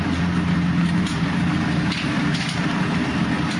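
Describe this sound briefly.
Case backhoe's diesel engine running steadily, with gravel crunching and clicking as the bucket scrapes through it.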